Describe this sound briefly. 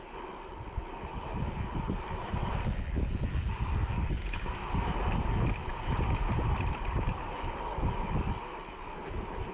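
Mountain bike rolling over a rough trail: tyres on dirt and stones and the bike rattling.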